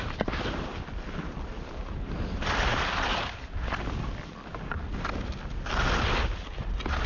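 Skis hissing and scraping over snow through a series of turns, the noise swelling with each turn, three times, over a low rumble of wind on the microphone.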